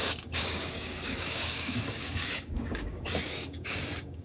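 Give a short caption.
Aerosol spray paint can hissing in many short bursts, with brief gaps between, as it is sprayed along model railroad track.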